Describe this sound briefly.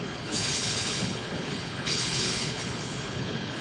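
KTM Komuter electric train running past with a steady rumble of wheels on rail.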